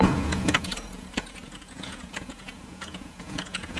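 Computer keyboard keystrokes: one sharp key press just after the start, then a few faint, scattered key taps.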